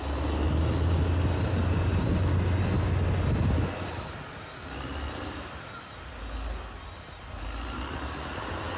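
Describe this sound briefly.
Caterpillar D6R XL bulldozer's diesel engine running under load, with high metallic squeals coming and going.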